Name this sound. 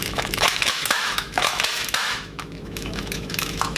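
toy gun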